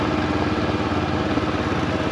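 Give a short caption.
Single-cylinder dual-sport motorcycle engine running steadily at low speed on a gravel track.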